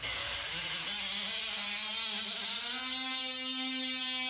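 Cordless DeWalt oscillating multi-tool running and cutting into the bottom of a wooden door casing, undercutting it so that laminate flooring fits beneath. It is a steady buzzing whine that starts at once, with a slight rise in pitch about a second in.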